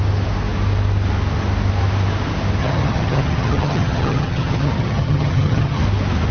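Tour boat's engine running with a steady low drone, under a rush of water and wind noise.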